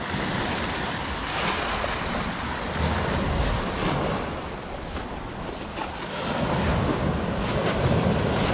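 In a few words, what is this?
sea waves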